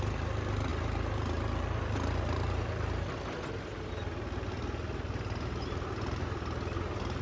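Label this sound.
tractor engine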